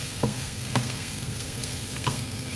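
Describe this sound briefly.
Pork belly and onion sizzling in a frying pan, stirred with a wooden spatula that scrapes and knocks against the pan now and then.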